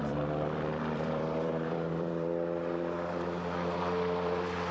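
Light propeller airplane engine running steadily, its pitch drifting slightly.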